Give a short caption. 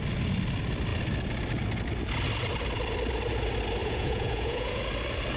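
Brushed electric motor and gear train of a 3D-printed eighth-scale RC car whining as it drives, the pitch rising and falling with speed, over a steady low rumble.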